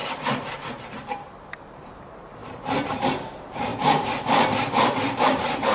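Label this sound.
hand saw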